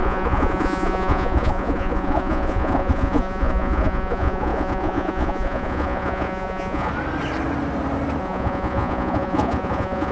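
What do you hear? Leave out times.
Steady machine hum over a low rumble.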